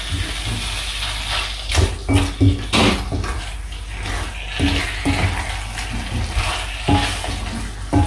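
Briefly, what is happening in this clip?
A wooden spoon stirring pork chunks in a thick sauce in an enamelled cast-iron pot. The spoon knocks and scrapes against the pot irregularly, with a faint sizzle underneath.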